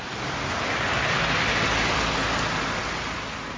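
A rushing noise that swells to its loudest about halfway through, then fades away.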